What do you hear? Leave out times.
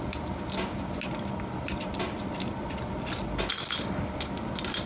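Small metal parts of an Abu Garcia Ambassadeur 1500C baitcasting reel clinking and clicking as they are handled and set down on a wooden table and into a small metal parts cup.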